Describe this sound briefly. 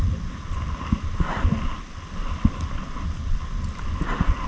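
Wind rumbling on the camera microphone, with a few brief rubbing or brushing sounds from a hand right at the camera.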